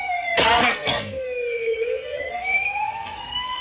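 Emergency vehicle siren wailing, its pitch sliding slowly down and then back up. Someone coughs loudly twice about half a second in.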